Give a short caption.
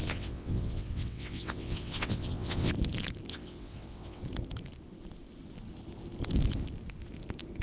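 Glass facial ice globes rubbed and pressed against a furry microphone windscreen close to the mic, giving a continuous irregular crackling of fur with scattered sharp clicks.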